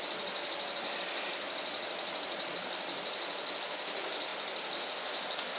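Steady, faint room tone: an even hiss with a thin, high, constant whine, and no distinct events.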